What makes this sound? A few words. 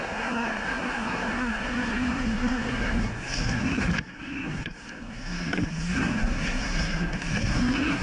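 jet ski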